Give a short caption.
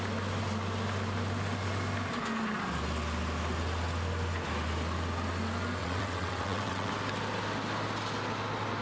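Heavy diesel engine running steadily.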